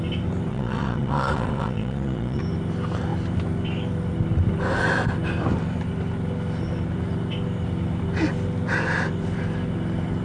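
A man groaning and gasping in pain from a gunshot wound, in three short bursts: about a second in, around five seconds, and near nine seconds. A steady low hum runs underneath.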